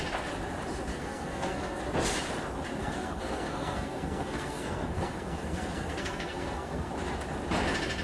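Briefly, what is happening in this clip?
Sakamoto Cable funicular car running up the track: a steady low rumble of the car's wheels on the rails.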